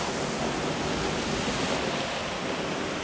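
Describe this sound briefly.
Steady, full rush of the Hardraw Force waterfall, water falling from the cliff into its plunge pool.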